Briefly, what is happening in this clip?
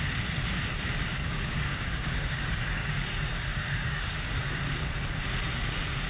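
Triumph Daytona 675's three-cylinder engine running steadily at a slow highway cruise through an Arrow exhaust, mixed with a constant rush of wind and road noise.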